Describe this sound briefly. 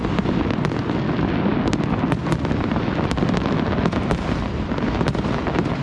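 A large fireworks display going off as a continuous barrage: many overlapping booms and crackles with no pause.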